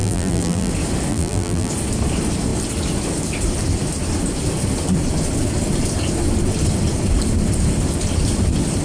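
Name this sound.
thunderstorm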